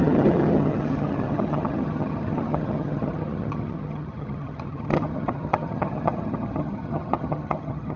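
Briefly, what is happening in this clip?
Yamaha Bolt's 942 cc V-twin running through a homemade, unbaffled slip-on drag pipe.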